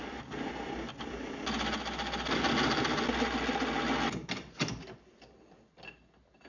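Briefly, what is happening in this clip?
Metal-fabrication tool noise: two short hissing bursts and a few sharp clicks.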